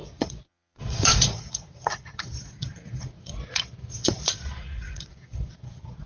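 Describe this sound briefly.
Wooden rolling pin rolling dough thin on a wooden board, giving scattered clicks and knocks of wood on wood.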